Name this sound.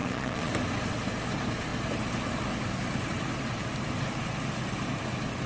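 truck engine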